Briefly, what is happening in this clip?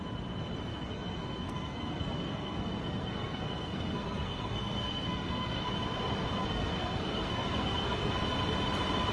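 E2 series Shinkansen departing and accelerating away from the platform: its electric drive whines in tones that shift and climb in pitch as it picks up speed, over rolling and running noise that grows steadily louder as the cars pass.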